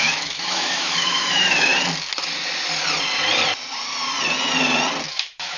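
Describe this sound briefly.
Cordless drill driving screws into a pine crate lid. The motor whine rises and falls in pitch as the trigger is squeezed and eased, in several runs with short breaks.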